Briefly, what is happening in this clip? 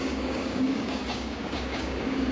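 JR Freight EF210 electric locomotive passing.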